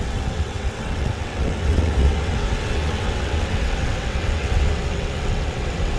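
Isuzu Elf 4x4 campervan driving slowly past on a dirt track, its diesel engine giving a steady low rumble.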